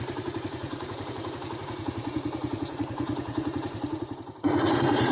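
Motorcycle engine running steadily at low speed, with an even low pulsing. Near the end the sound cuts off abruptly and comes back louder.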